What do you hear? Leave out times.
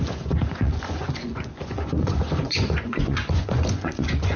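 A small dog playing with a green-cheeked conure on a leather couch: irregular scuffling and tapping of paws and bodies on the leather, with a few short high squeaks.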